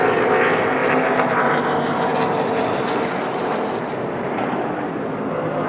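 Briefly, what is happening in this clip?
NASCAR Craftsman Truck Series race trucks' V8 engines running on a road course, their notes rising and falling repeatedly as the trucks accelerate, shift and brake through the corners.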